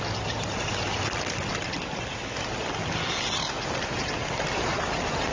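Shallow water splashing and sloshing as a lioness wades with a prey carcass hanging from her jaws. Small clicks are scattered through it, with a brief louder splash just before three and a half seconds in.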